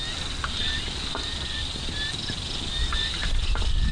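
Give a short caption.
Utensil clicking and tapping against a metal wok as deep-fried giant water bugs are lifted out.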